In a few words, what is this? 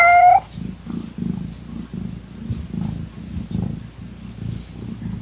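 cat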